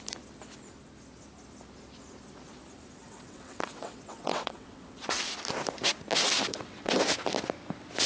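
Handling noise close to the microphone: a couple of single clicks, then from about halfway a dense run of rustles and sharp knocks as the phone camera is jostled against the bedding.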